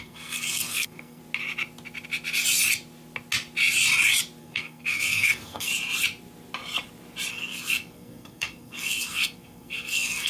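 A knife blade stroked dry across the coarse side of a Smith's diamond sharpening plate, a rasping scrape on each pass. About ten strokes come with short pauses between them, and there is one sharp click a little over a third of the way through.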